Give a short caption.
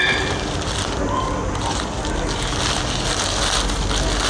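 Thin white plastic carrier bag rustling and crinkling as its knotted handles are worked loose by hand, faint and irregular.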